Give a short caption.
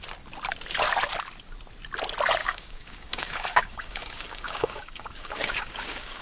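Muddy water sloshing and splashing in irregular bursts as hands grope through shallow mud and legs shift while wading.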